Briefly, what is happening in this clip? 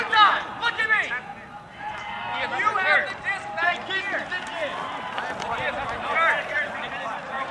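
Ultimate frisbee players' voices, several people talking and calling out at once with their words overlapping.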